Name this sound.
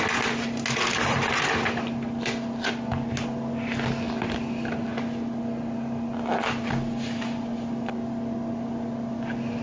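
label printer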